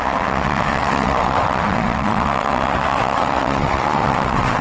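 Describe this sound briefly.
Road traffic.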